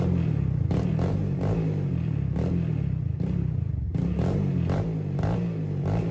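Honda TRX 250X quad's single-cylinder four-stroke engine through an HMF aftermarket exhaust, revved in a quick series of throttle blips, the exhaust note rising and falling about once or twice a second.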